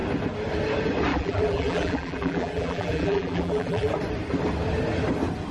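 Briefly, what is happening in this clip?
Freight train of hopper wagons rolling past at speed: a steady rumble with the wheels clattering and knocking over the rail joints.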